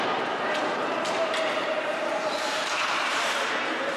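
Ice hockey play in a rink: a few sharp clacks of sticks and puck over a steady din.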